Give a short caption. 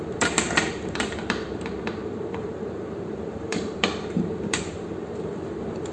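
Irregular clicks and taps of banana-plug jumper leads being pushed into the sockets of a telecommunications trainer panel.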